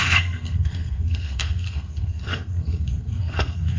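Steel spoon stirring rice flour and water in a stainless steel bowl: faint, irregular scrapes and light clicks of the spoon against the bowl, with a slightly louder scrape at the very start. A low steady hum runs underneath.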